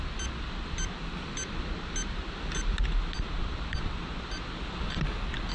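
Steady background hiss broken by a few sharp clicks, spread over the second half.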